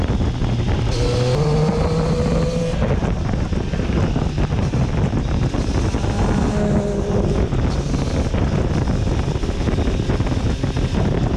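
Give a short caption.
Triumph Street Triple's three-cylinder engine pulling through the gears on the road, its note rising several times as it accelerates, under heavy wind noise on the rider's microphone.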